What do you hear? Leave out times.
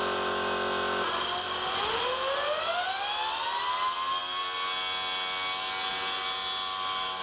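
Air-driven 3D-printed plastic turbine engine winding down.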